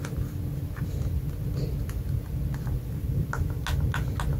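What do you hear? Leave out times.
Buttons on a small 24-key LED-strip remote control being pressed over and over, giving faint sharp clicks in irregular runs.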